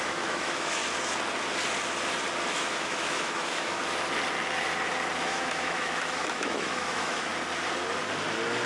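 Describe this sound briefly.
Chrysler 45 two-stroke outboard motor driving a small fibreglass speedboat: running steadily at low speed.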